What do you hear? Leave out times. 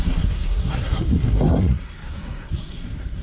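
Mountain bike rolling over sandstone slickrock: tyres grinding and rumbling on the rock, with the rear hub ticking.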